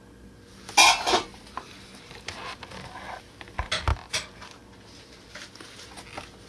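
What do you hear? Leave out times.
Intermittent clinking and clattering of hard objects being handled. Two sharp clicks come first.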